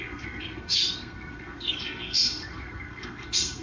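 Pet parakeet chirping: a string of short, sharp, high calls about a second apart, three of them louder than the rest, over a steady low hum.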